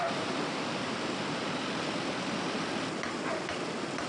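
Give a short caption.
Steady rain.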